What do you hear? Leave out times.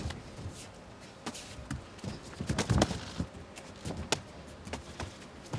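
Fight sounds from a Muay Thai bout in a cage: scattered thuds and knocks of strikes landing and bare feet on the canvas.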